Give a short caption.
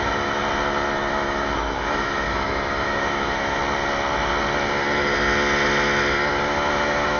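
Jawa 20 Pionýr moped's 50 cc two-stroke single-cylinder engine running steadily under way.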